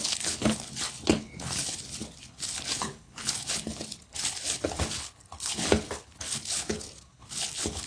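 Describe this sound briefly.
Hands kneading soft, oiled bread dough in a bowl.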